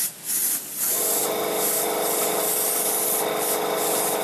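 An airbrush compressor starts about a second in and runs with a steady hum, under a hiss of air broken by short gaps.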